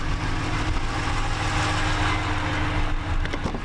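Ram 1500 pickup's Hemi V8 engine idling steadily, with a couple of light knocks about three seconds in.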